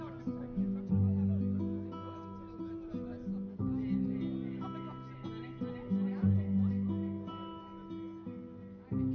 ambience at the opening of the exhibition THE TIME OF DISTANCE at Field gallery, a band played outside on the balkony, soccer training at the other side of the fence.